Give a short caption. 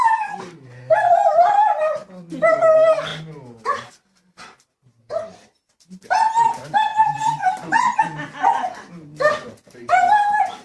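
German Shepherd whining and crying in excited greeting.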